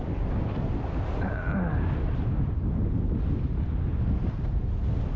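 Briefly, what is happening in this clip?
Wind buffeting the microphone over the rush of water along a sailboat's hull as it sails in strong wind; a steady, loud noise with no pauses.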